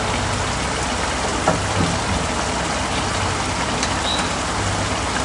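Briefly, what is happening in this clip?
Beef sizzling steadily in a hot wok as broccoli is tipped in, with a few light clicks and a steady low hum underneath.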